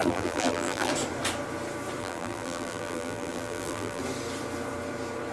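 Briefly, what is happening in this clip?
Onboard running sound of an Ainokaze Toyama Railway 413 series electric train: a steady hum with several constant tones.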